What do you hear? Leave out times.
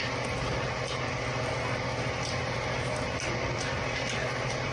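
Mouth sounds of someone eating sauced chicken wings close to the microphone: scattered sharp lip smacks and clicks at irregular moments. A steady low hum runs underneath.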